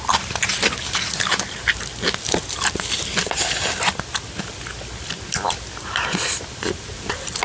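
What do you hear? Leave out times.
A person chewing food close to the microphone: faint, irregular sharp mouth clicks of chewing throughout.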